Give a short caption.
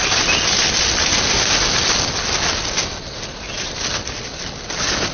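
Thin plastic bag rustling and crinkling in the hands as a snared bird is pushed into it and the bag is stuffed into a cloth sack.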